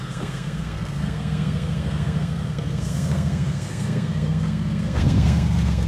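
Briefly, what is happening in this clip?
Mercedes-Benz G 500 4x4² engine driving the vehicle over rough dirt and rock. The engine note rises and falls as it works, with tyres crackling over stones in the later half.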